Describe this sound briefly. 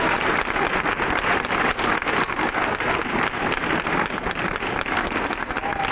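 Audience applauding.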